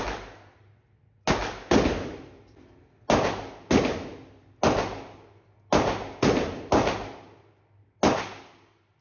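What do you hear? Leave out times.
Phoenix Arms HP22 .22 LR semi-automatic pistol firing thirteen shots in quick pairs and singles, each shot echoing off the walls of an indoor range.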